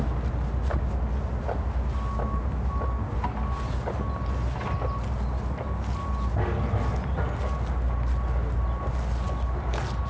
Avenue de la Gare, Goussainville, France - Site 4. Le Crould. chemin. 2
Ateliers Parcours commente Ambiances Avec les habitants de Goussainville le Vieux Village. Hyacinthe s'Imagine. Topoï. Alexia Sellaoui Segal, Ingenieur du son